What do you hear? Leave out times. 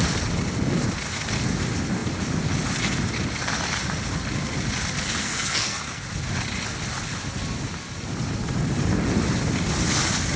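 Wind buffeting the camcorder's microphone while skiing downhill, mixed with the hiss of skis sliding on snow, rising and falling with the run.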